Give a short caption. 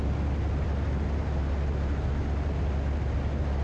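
Single-engine Cessna 172's 180 hp four-cylinder engine and propeller droning steadily in flight, heard through heavy wind noise on an outside wing-strut microphone.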